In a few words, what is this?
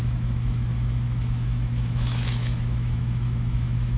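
keyboard typing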